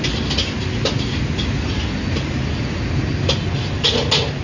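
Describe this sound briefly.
Food-stall background: a steady low rumble with scattered sharp clicks and clinks.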